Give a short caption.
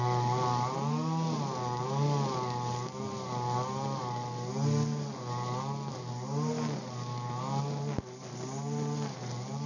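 Ogawa 26cc brush cutter with a nylon-line trimmer head running at high throttle.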